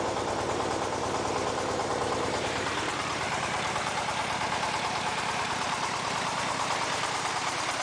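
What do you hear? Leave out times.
Changfa diesel generator set running steadily at constant speed.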